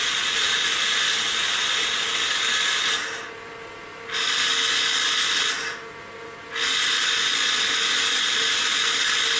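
Servo motor and gear train of an aircraft master compass indicator whirring in three spells as the compass card slews to follow a hand-turned synchro transmitter, stopping briefly twice, over a faint steady electrical hum. The motor's damping generator is switched in, so the card settles without oscillating.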